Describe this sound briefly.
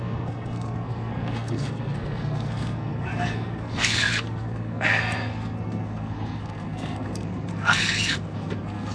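A steady low motor hum, with a few short swishes of water splashing against the kayak's hull.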